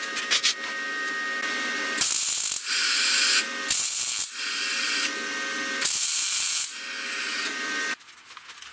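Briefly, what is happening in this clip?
Arc welder humming steadily.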